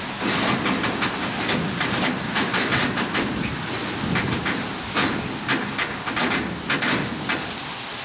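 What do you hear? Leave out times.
Freight train's gondola cars rolling slowly past: a steady rumble of steel wheels on rail with many short clanks and creaks.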